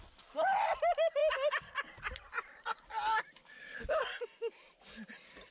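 Men whooping and laughing excitedly, a rapid run of rising-and-falling yells about half a second in, with sharp clicks and knocks scattered among them.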